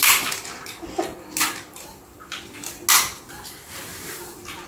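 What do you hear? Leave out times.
Scattered small plastic clicks and knocks from Beyblade spinning-top parts being handled and snapped together.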